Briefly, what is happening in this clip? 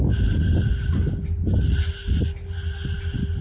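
Freight train of tank cars moving slowly through a grade crossing.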